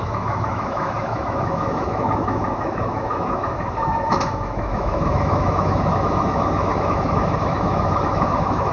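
GMC Safari van's engine running at low revs as the van rolls slowly forward, a little louder from about halfway through. A short click about four seconds in.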